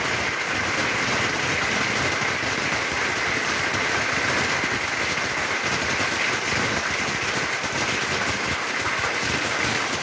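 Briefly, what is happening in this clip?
Heavy rain mixed with large hailstones, about an inch across, pelting muddy ground and nearby roofs: a steady, dense hiss of countless small impacts.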